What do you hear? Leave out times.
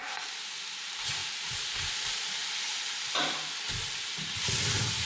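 Onions and ground spices sizzling in oil in a large stainless steel pot, with a steady hiss.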